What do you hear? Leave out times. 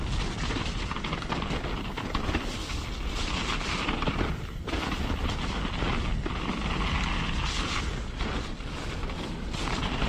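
Mountain bike riding fast down a wet dirt trail: tyres rolling over dirt and leaves, the bike rattling and knocking over bumps, and wind buffeting the camera's microphone.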